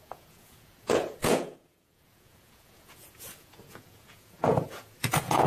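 Steel hand tools knocking against a wooden workbench as letter stamps and a ball-peen hammer are picked up and set down. Two sharp clacks come about half a second in, then a quick run of several knocks near the end.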